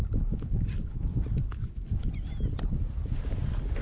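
Wind buffeting the camera microphone: a steady, uneven low rumble, with scattered small knocks from handling on the kayak.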